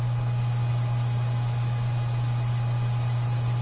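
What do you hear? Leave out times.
A loud, steady low hum with an even hiss over it, unchanging throughout.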